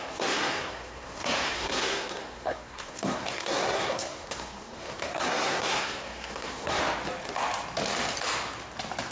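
Rattan weapons striking shields and armour in SCA armoured sparring: an irregular series of sharp cracks and knocks, about a dozen over ten seconds, with scuffling and armour clatter between blows.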